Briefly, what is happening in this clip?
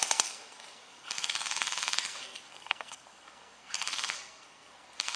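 Airsoft guns firing.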